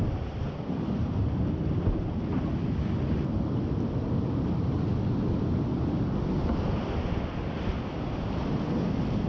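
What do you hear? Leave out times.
Whitewater rapids of the Duckabush River at about 600 cfs rushing and churning around a kayak, loud and steady, close to a first-person camera's microphone. Water and air buffet the microphone, giving a heavy low rumble, and splashes now and then add a brief hiss.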